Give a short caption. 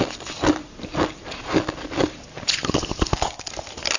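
Crushed ice being bitten and chewed close to the microphone.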